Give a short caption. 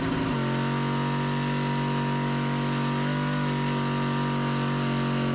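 High-powered car engine revved up and held at high rpm, the way it is held through a burnout.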